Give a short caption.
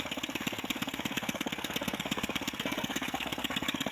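Small fishing boat's engine idling, a steady even putter.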